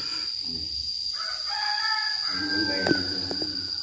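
A rooster crowing: one long call that begins about one and a half seconds in, holds its pitch and falls away near the end, with a sharp click as it ends.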